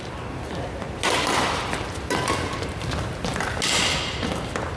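Badminton rally: rackets smacking a shuttlecock back and forth, four or so sharp hits about a second apart, each ringing briefly through a large hall.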